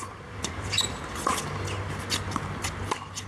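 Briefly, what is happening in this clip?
Tennis ball being struck by a racket and bouncing on a hard court during a baseline rally: sharp pops.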